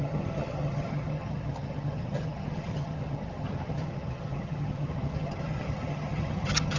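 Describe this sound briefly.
Steady low machine hum under a freezer's condensing unit.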